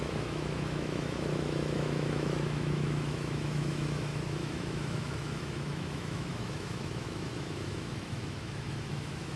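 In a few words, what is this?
vehicle engine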